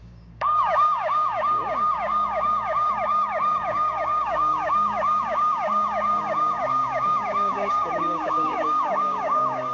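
Police car siren in a fast yelp, its pitch rising and falling about three times a second. It starts less than half a second in, after a brief hush. It comes from the soundtrack of a green-screen police-car clip being played back in the editor.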